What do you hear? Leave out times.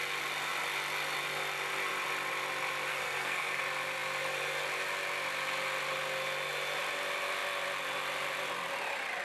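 Electric jigsaw running and cutting into a wooden board.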